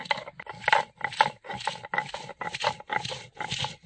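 Stone roller scraping back and forth on a sil-batta grinding stone, about three strokes a second, grinding fresh coriander leaves and garam masala into a wet paste.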